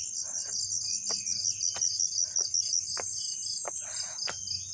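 Insects trilling in a steady high-pitched chorus of rapid pulses, louder for a stretch about one and a half to two and a half seconds in. Soft crunching steps on the leaf-strewn trail sound beneath it, with a few sharp clicks.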